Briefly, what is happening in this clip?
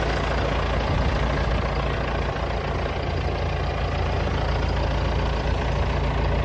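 John Deere 5100R tractor's four-cylinder diesel engine idling steadily.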